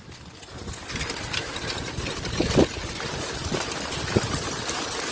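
A dog rig drawn by two Samoyeds rolling along a gravel track: a steady rush of wheel and paw noise that grows louder about a second in, with a few knocks from the rig's frame.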